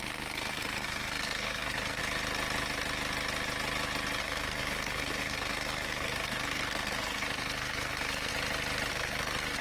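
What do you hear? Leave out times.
Turbo-diesel engine idling steadily, freshly rebuilt with new piston rings.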